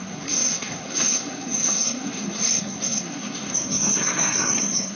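Fishing reel being cranked to bring in a hooked fish: a run of short scratchy strokes, then about four seconds in a high thin whirring in rapid pulses for a little over a second.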